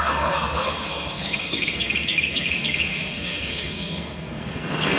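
Songbirds singing in the woods, a quick run of short repeated chirps, over a rushing noise that starts suddenly and fades away; the rushing swells again near the end.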